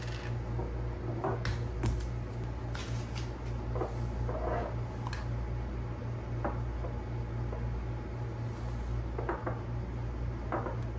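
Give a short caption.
Glass spice jars and their lids clicking and knocking on a countertop as a jar is opened and ground spice is poured through a funnel into another jar.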